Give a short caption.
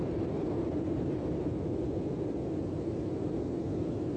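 Steady, even roar of sea surf breaking on a sandy beach, with no distinct surges from single waves.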